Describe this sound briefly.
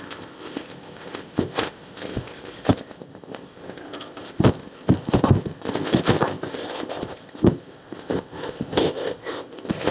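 Close handling of the recording phone as it is picked up and repositioned.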